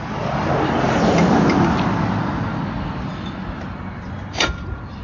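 A passing car's road noise swells and fades over about three seconds. Near the end comes a single sharp clank, the loudest sound.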